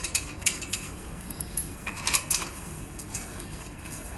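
Steel bolts and washers clinking against each other and against a metal frame plate as they are set into the bolt holes: a few sharp metallic clicks in the first second, and another cluster of clinks about two seconds in.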